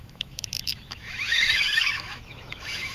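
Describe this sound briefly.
Water splashing and pattering as a hooked largemouth bass thrashes at the surface beside a kayak.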